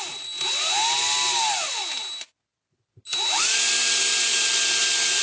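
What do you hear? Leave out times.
Power drill running with its bit against the base of a brass bullet casing held in a vise.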